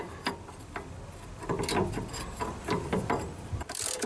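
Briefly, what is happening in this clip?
Socket ratchet clicking in short irregular runs as a 17 mm nut is wound onto a steering arm ball-joint stud.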